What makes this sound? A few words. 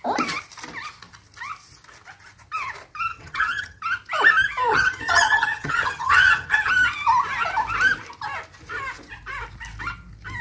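puppy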